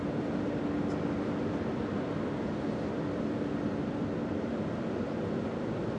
Soundscapes > Urban
Saint Nazaire industrial harbour cranes 1
cranes, docks, engine, field-recording, harbour, industrial, machine, Montoir-de-Bretagne, Saint-Nazaire, soybeans